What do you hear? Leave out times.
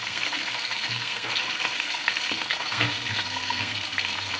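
Raw chicken pieces dropped into hot oil in a steel pot.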